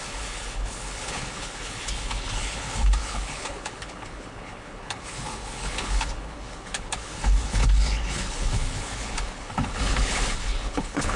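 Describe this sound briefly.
A person moving about at close range.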